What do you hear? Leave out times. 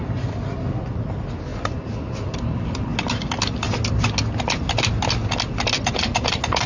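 Runs of quick small clicks from a removed car starter motor as its pinion drive is turned by hand, the overrunning clutch ratcheting.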